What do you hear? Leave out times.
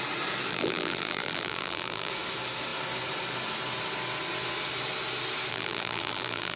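Carpathian SMSA 110 band sawmill running, its electric-driven band blade cutting lengthwise through a log with a steady whirring hiss.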